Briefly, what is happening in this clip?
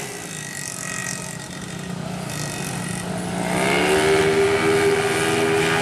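Race-tuned automatic scooter engine revving hard as it accelerates along the track, its pitch climbing in about four separate pulls.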